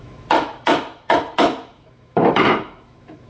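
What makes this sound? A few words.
mallet and chisel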